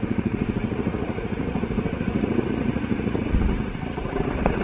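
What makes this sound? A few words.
helicopter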